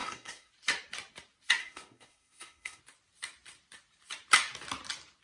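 Tarot cards being handled and shuffled: a string of irregular sharp snaps and taps, about three a second, loudest a little after four seconds in.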